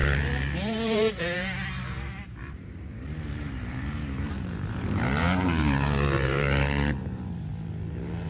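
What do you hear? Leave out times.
Motocross dirt bike engines revving hard and easing off again and again as riders climb the track and take jumps, the pitch climbing with each rev and dropping as the throttle closes. The sound breaks off abruptly several times as one shot gives way to the next.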